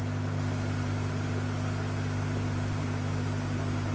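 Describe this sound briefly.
Aquarium pump humming steadily, a low even hum over a faint hiss.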